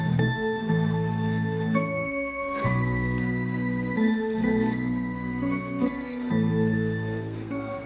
Qingshui District, Taichung - funeral ceremony
Traditional funeral ceremony in Taiwan, Zoom H4n + Soundman OKM II